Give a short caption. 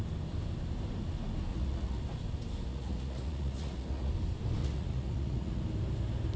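Daewoo BS106 diesel city bus driving at road speed, heard from inside the cabin near the front: a steady low engine drone mixed with tyre and road noise. The engine note rises and falls gently as the bus speeds up and eases off.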